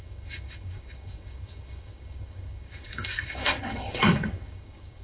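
Plastic shaker bottle of potato starch being shaken over a measuring spoon: a run of faint quick ticks, then two sharp knocks about half a second apart around three and a half seconds in.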